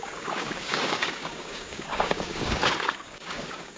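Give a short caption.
Boots squelching and splashing through soft swamp mud and shallow water, a run of irregular steps under a heavy load.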